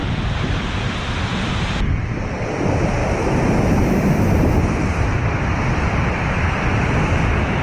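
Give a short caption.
A 25-metre, high-volume waterfall thundering at close range, heard from inside its spray, with spray and wind buffeting the microphone.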